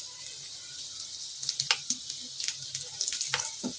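Moong and chana dal batter balls deep-frying in hot oil in an iron kadai: a steady soft sizzle with scattered sharp pops and crackles as the batter puffs up.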